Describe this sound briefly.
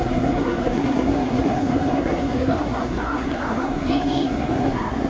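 Driverless street sweeper running as it drives slowly forward, a steady mechanical hum with a constant tone in it.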